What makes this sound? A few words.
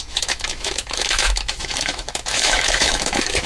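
card pack wrapper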